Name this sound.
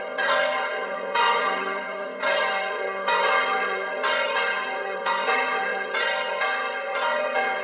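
church bell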